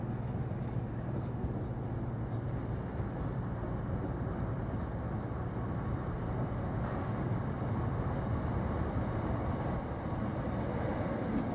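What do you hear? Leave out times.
Class 156 Super Sprinter diesel multiple unit running in at low speed, the steady drone of its underfloor Cummins diesel engines over the rumble of its wheels, with some clatter over rail joints and points.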